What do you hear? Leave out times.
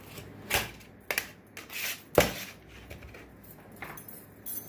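Metal clinks and knocks, with soft scraping, as a steel ruler strikes excess casting sand off a packed metal flask half and the flask is handled on a metal tray. There are several sharp knocks.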